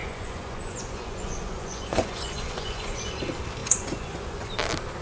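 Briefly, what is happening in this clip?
Honeybees buzzing steadily over an open hive box while frames are pried loose with a metal hive tool, giving a few sharp wooden clicks and knocks.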